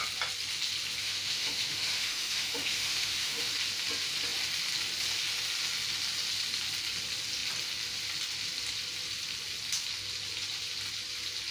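Chopped onions and tomatoes sizzling in hot oil in a kadhai, a steady frying hiss. A spatula stirring them gives a few small clicks and scrapes against the pan.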